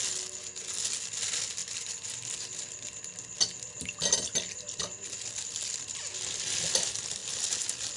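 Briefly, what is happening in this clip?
Clear plastic bag of iced fruit drink crinkling and rustling as it is handled and untied by hand, with many scattered sharp clicks.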